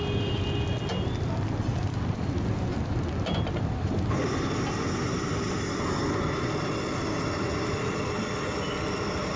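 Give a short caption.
Steady hissing of a street-stall gas stove and pans cooking over an open flame.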